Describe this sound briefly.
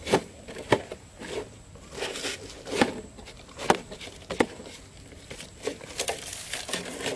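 Scissors snipping a piece of thin card with scattered clicks.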